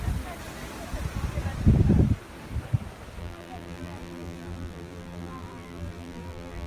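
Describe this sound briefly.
Wind buffeting a phone's microphone in uneven gusts.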